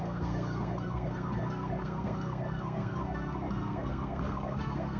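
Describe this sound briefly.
Police siren in a fast yelp.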